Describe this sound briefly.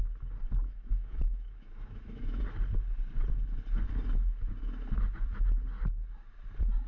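Hard enduro dirt bike engine revving up and down unevenly as the bike is ridden slowly over rocks, with clattering from the bike over stones.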